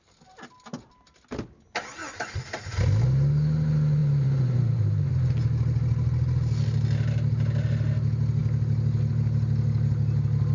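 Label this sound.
car engine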